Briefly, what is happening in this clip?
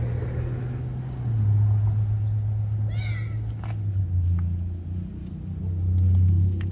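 Low steady hum of the Mercedes-Benz E250 CGI's 2.0 turbo engine idling, heard through the open rear door, its pitch stepping down slightly a few times.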